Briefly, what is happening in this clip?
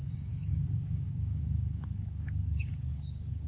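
Forest ambience.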